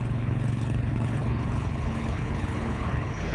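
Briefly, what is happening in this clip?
Steady mechanical running noise with a low hum, like engines or generators running.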